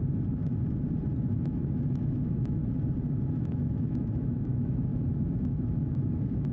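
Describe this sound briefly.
Cabin noise of an Airbus A330-300 climbing after takeoff, heard at a window over the wing: a steady, deep rush of its Rolls-Royce Trent 700 turbofans and airflow, with faint steady whining tones above it.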